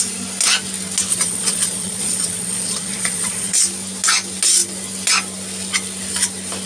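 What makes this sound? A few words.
stirring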